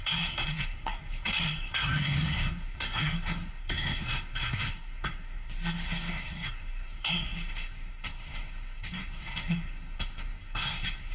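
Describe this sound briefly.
Trowel and hand scraping and tapping wet cement mortar onto the ceramic joint between an Indian squat toilet pan and its outlet bend, sealing it against leaks: irregular clicks and scrapes over a steady low hum.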